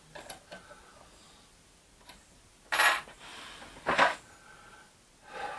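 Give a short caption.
Light metallic clicks and clinks from hand-tightening the chuck of a mini bench drill press on a small flap-wheel shank. There are several short sounds.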